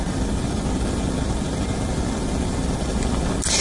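Low steady hum and faint hiss of a remote broadcast audio line, with no speech. A short burst of hiss near the end, like a quick intake of breath.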